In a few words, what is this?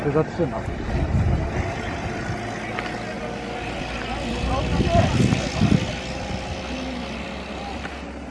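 bus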